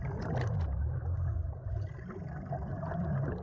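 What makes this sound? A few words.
air bubbles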